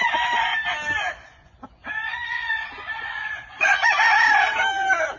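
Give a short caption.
Roosters crowing.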